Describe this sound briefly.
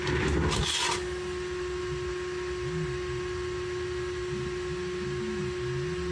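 Textured PEI build plates handled.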